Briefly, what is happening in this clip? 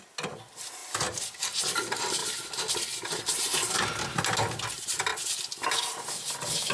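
Irregular metal scraping, rubbing and clicks as a chrome under-sink angle-stop shutoff valve is worked on by hand, its stem being turned and handled during repair.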